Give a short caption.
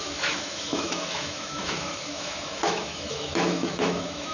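Steel spatula scraping and knocking against a metal kadai as goat lung pieces are stirred with masala, in irregular strokes, over a faint steady sizzle from the pan.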